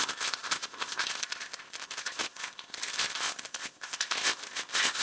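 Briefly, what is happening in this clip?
Clear plastic bag crinkling as it is handled and pulled open around a hard drive: a dense run of small crackles.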